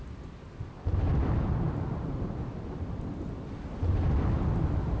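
Thunder rumbling over steady rain. The first deep roll comes in suddenly about a second in and fades, and a second roll swells about four seconds in.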